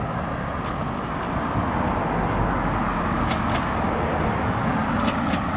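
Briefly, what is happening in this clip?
Road traffic on a town street: cars driving past close by.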